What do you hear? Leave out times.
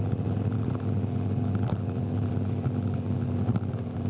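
Camera motorcycle's engine running steadily at low cruising speed just ahead of a group of racing cyclists, an even drone with wind noise and no changes in pace.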